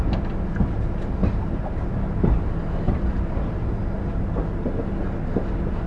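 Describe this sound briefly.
Passenger train running along the track, heard from on board: a steady rumble of wheels on rails with scattered clicks and knocks from the rail joints.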